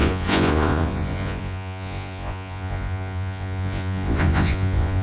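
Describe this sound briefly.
Dial calipers clicking and clacking against a metal disc as they are handled.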